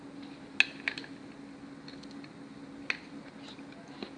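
A few light clicks and knocks as the plastic grip panel of a CO2 revolver is handled and fitted back against its metal frame, over a faint steady hum.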